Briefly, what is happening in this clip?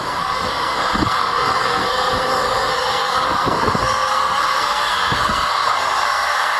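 Boeing 717's two rear-mounted Rolls-Royce BR715 turbofans at high power for takeoff: a steady jet rush with a faint whine.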